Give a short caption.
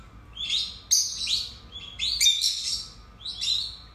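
Peach-faced lovebirds calling.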